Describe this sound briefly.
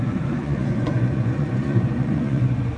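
Steady low rumble.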